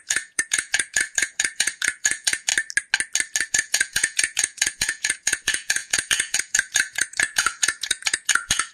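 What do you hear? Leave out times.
Eggs rattled together, their shells clicking against each other.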